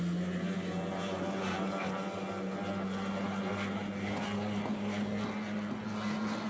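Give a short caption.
Kyotei racing boats' two-stroke outboard engines running at speed with a steady high drone.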